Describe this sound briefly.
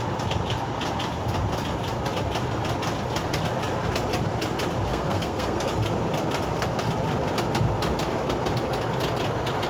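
Narrow-gauge Kurobe Gorge Railway train heard from its open-sided passenger car while running: a steady rumble of wheels on rails with rapid, irregular clicking and rattling from the wheels and the car.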